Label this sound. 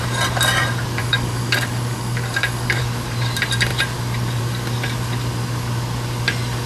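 starter motor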